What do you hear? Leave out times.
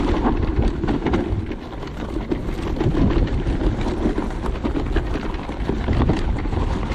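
Wind buffeting the microphone over the rumble of an electric mountain bike rolling over rough trail, with occasional sharp knocks and rattles from the bike.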